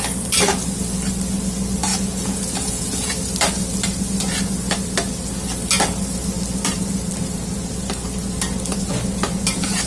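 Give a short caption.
Chopped garlic and onion sizzling in melted butter in a large aluminium pot.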